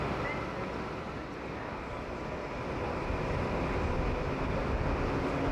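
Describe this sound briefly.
Heritage diesel locomotives idling at a standstill: a steady low engine sound with no speech.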